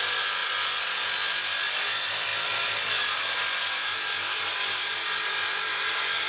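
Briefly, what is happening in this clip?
Table saw ripping a block of wood, the blade cutting steadily and without a break as the wood is pushed through along the fence.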